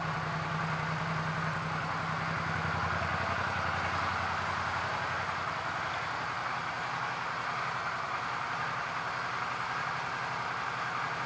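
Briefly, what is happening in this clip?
2011 Suzuki V-Strom 650's 645 cc V-twin engine.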